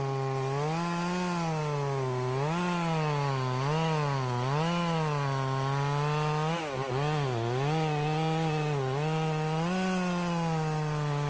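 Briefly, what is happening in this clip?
Stihl MS 382 two-stroke chainsaw cutting into the base of a mahogany trunk.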